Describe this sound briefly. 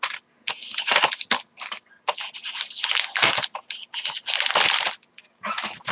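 Trading-card packaging being opened by hand: the cardboard of a book-style box and the pack wrappers rustling, crinkling and tearing, with scissors cutting and cards being handled, in irregular bursts.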